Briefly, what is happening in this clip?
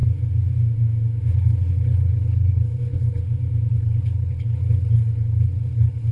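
Passenger ferry's engines running at steady cruising speed: a constant low drone with a steady hum above it.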